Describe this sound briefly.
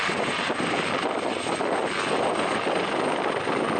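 Helicopter running on the ground with its rotor turning: a steady, loud rushing noise with a thin, high turbine whine.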